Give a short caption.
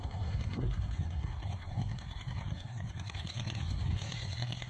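Farm tractor's diesel engine running under load as it pushes soil with a front dozer blade.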